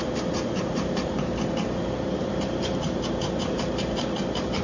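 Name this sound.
felting needle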